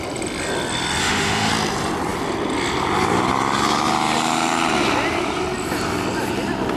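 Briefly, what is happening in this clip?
Paramotor engines and propellers flying low past, the engine note swelling and its pitch bending as each one passes.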